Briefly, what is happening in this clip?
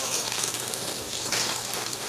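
Eggplant omelettes (tortang talong) sizzling in oil in a grill pan, with scattered small clicks.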